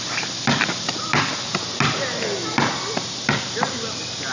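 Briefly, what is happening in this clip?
A basketball being dribbled on an asphalt driveway.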